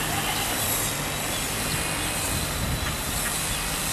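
Steady outdoor background noise: a low rumble with an even hiss over it, with no distinct event standing out.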